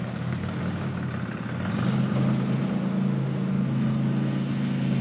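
Engine of a lifted Toyota off-road SUV running at low revs as the truck creeps forward, getting a little louder about two seconds in.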